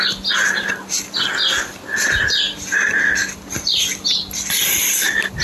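Small birds chirping over and over: a run of short chirps, about two a second, some of them falling in pitch.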